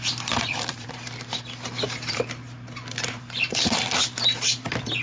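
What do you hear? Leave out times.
Paper-and-plastic nail-strip packaging being torn open and crinkled by hand.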